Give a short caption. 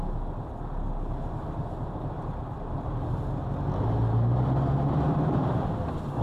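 Scania 142M's V8 diesel engine heard from inside the cab as the truck drives along.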